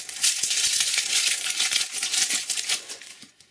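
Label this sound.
foil wrapper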